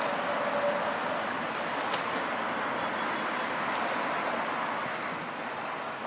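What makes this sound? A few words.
tram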